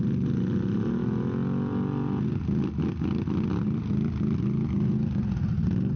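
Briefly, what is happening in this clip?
ATV engines running while a stuck Can-Am Renegade 800 is winched and pulled free of the mud.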